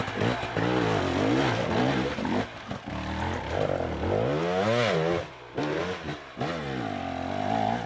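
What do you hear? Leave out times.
Enduro dirt bike engines revving hard in short bursts, the pitch climbing and falling again and again as the throttle is worked, under load on steep, rocky climbs.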